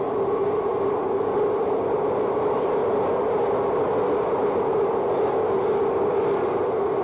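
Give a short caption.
Madrid Metro train running, heard from inside the carriage: a loud, steady rumble with a constant hum.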